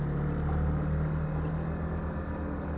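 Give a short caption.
Boat engine running steadily with an even, low hum.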